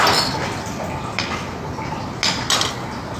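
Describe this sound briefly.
Metal spoon and fork on a plate.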